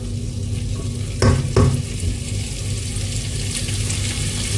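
Fried lung in chilli balado paste sizzling softly in a nonstick pot, with a steady low hum underneath. Two sharp knocks come about one and a half seconds in.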